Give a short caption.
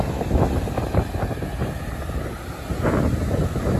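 Small ocean waves breaking and washing up a sandy beach, with gusty wind buffeting the microphone.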